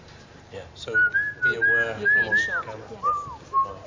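A person whistling a short tune: it starts about a second in with a few held notes high up, then steps down to lower notes near the end.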